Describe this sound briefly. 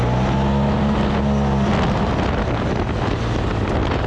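Polaris RZR Turbo XP4's turbocharged twin-cylinder engine running at high revs as the side-by-side accelerates in low range, geared down by a fitted transmission gear reduction. The engine note stays steady.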